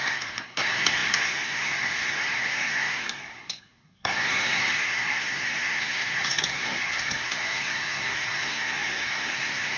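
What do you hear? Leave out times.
Electric hand mixer running steadily, its wire beaters whipping egg whites to stiff peaks in a ceramic bowl.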